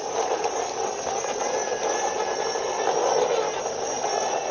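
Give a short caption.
Plastic toy fire truck pushed back and forth by hand across a rough floor.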